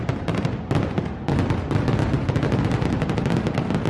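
Fireworks show: a rapid, dense volley of sharp bangs and crackles, many a second, without a break.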